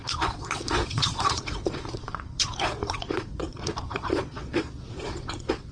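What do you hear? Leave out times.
Close-miked chewing and crunching of small hard candy pieces.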